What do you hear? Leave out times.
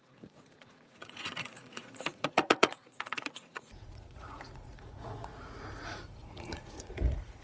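Plastic front bumper of a VW T4 van rattling and clicking in quick runs as it is tugged and wiggled to slide forward off its mounting brackets.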